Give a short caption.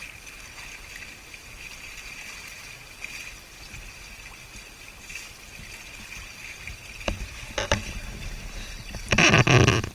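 Water rushing and splashing along the hull and wake of a sailing kayak under way, a steady wash of noise.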